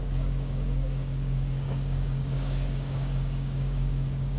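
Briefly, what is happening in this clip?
Boat engine running steadily at constant speed, a loud low drone, with wind and water noise over it.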